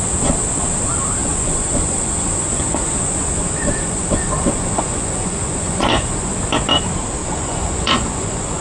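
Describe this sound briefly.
Scattered sharp metal knocks and clunks as a stripped outboard engine block is tipped onto its side on a workbench and a piston is slid out of its bore.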